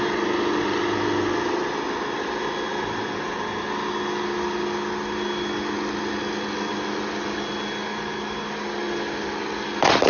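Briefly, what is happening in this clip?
Mamibot robot vacuum cleaner starting up and running with a steady motor hum.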